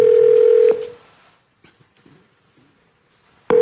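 Telephone ringback tone heard down the line: one steady tone lasting about a second, a pause of nearly three seconds, then the tone again near the end. The call is ringing at the other end and has not yet been answered.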